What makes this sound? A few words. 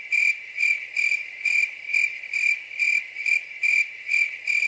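cricket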